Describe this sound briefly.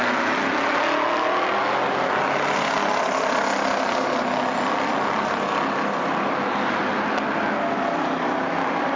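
Endurance racing cars passing at speed on the straight: a loud, continuous mix of engines whose notes rise and fall as each car goes by.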